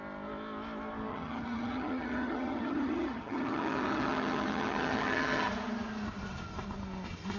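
Ford Escort rally car engine under hard acceleration, drawing closer and louder, with a drop in pitch at an upshift about three seconds in. It is loudest near the middle, then fades as the car goes away.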